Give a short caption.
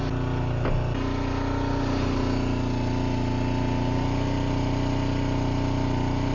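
Suzuki motorcycle engine idling steadily at an even, unchanging speed.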